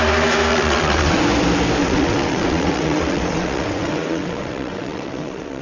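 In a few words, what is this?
race cars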